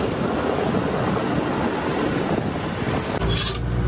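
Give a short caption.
Mercedes-Benz W123 200D four-cylinder diesel engine pulling as the car drives, heard from inside the cabin.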